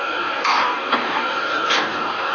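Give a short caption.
Scattered clicks and knocks of a handle and its fittings being handled and fitted by hand onto a 3D printer's metal frame, a dozen or so.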